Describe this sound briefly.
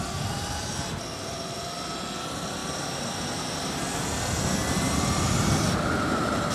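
Electric bike's motor whining under full throttle, its pitch slowly rising as it picks up speed, with a rushing noise building alongside.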